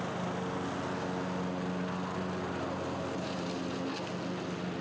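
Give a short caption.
Troy-Bilt Hydro Horse riding mower with its Kohler Courage 20 HP engine, running steadily while mowing grass with the deck blades turning.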